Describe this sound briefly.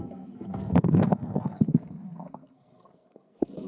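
Toilet flushing, recorded through the microphone of a phone sealed in a waterproof case inside the bowl: rushing, gurgling water with many sharp knocks.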